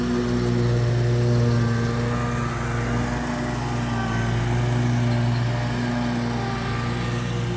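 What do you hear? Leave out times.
Gravely Pro-Turn zero-turn riding mower running steadily while mowing grass, its engine note rising and easing a little as it drives and turns.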